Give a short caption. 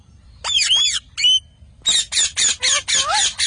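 Rose-ringed (Indian ringneck) parakeets calling.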